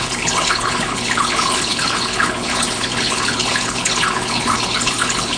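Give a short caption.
Water trickling and splashing steadily as it circulates through an overflow aquarium, with a low steady hum underneath.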